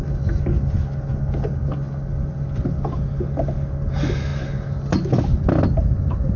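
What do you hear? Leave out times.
Steady low hum of a boat's motor.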